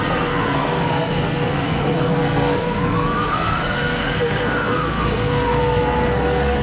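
Emergency vehicle siren wailing slowly, its pitch rising and falling about once every four to five seconds. Beneath it run a steady lower tone that stops near the end and a low engine rumble.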